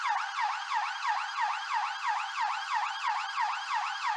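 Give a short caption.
London police car siren.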